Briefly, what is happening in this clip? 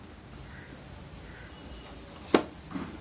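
Metal spoon stirring a thick paste in a small bowl, with quick scraping and clicking against the sides.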